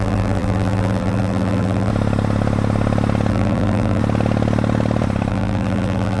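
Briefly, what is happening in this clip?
Kawasaki W800's air-cooled parallel-twin engine running steadily as the motorcycle cruises on the road, with road and wind noise.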